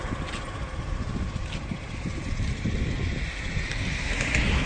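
Highway traffic passing, with wind buffeting the phone microphone; a passing vehicle grows louder near the end.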